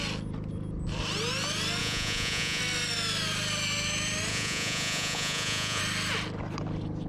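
Electric fishing reel's motor whining as it winds against a hooked fish, its pitch sagging and climbing as the load changes; it cuts out briefly about half a second in, spins back up with a rising whine, and drops away near the end. A steady low engine hum runs underneath.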